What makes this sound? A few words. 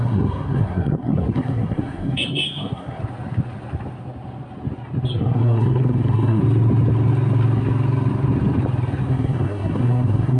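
motorcycle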